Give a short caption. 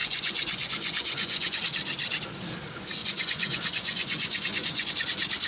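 Wooden hand-drill spindle twirled fast between the palms, grinding in the notch of a wooden hearth board as a rapid, even rubbing to work up an ember by friction.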